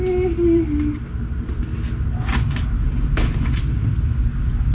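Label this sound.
humming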